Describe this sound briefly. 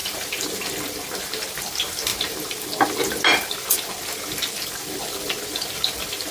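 Popiah spring rolls deep-frying in a wok of hot oil: a steady, quiet crackling sizzle. A few sharp knocks of the metal utensils cut through it.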